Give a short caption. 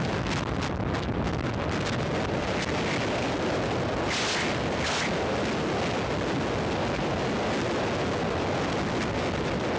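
Steady wind noise on the action camera's microphone from riding a Royal Enfield Thunderbird 500 at highway speed, over the low rumble of its single-cylinder engine.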